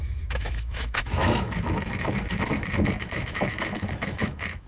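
A mill horizontal power feed starting up about a second in, its freshly greased spur gear meshing with the leadscrew gear with a dense, irregular crackling and ticking: the sound of fresh grease being worked through the gear teeth.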